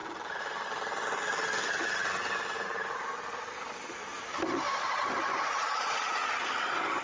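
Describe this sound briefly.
Electric motors of radio-controlled trucks whining, rising and falling as they speed up and slow down on dirt. Later comes a steadier, wavering whine from scale crawler trucks, with a couple of sharp knocks.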